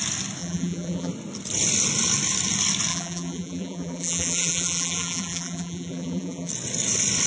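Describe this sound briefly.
Vacuum hose crevice nozzle sucking uncooked rice and bath salt crystals out of carpet, the grains crackling and rattling as they are drawn up, in uneven swells.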